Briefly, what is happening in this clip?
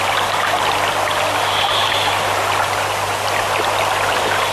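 Water flowing in a steady stream-like rush.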